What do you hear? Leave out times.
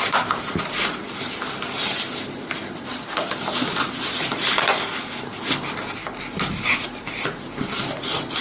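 A sheet of 80 g/m² office paper being folded and creased by hand: faint rubbing and rustling as the folds are pressed flat, with a few sharper crackles.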